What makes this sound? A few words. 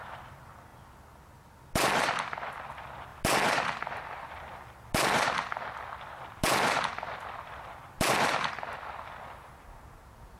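pistol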